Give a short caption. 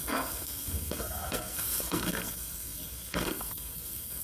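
Food sizzling in a hot pan as a steady hiss.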